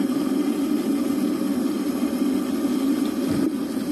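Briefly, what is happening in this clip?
Water running steadily from a sink faucet, pouring over wet hair as it is rinsed under the tap.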